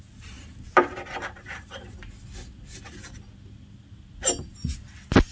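A metal hinge plate being handled against the chipboard panel of an Ikea PAX wardrobe: light rubbing and scraping with a few small clicks, the sharpest click near the end.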